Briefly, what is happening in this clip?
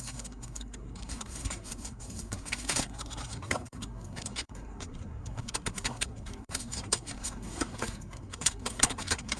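Scattered scrapes, taps and clicks of a hand tool working at a log wall, over a steady low hum.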